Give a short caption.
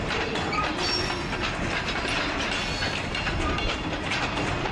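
Freight train of covered hopper cars rolling past close by: steady rumble and clatter of steel wheels over the rail joints, with a few short high squeals.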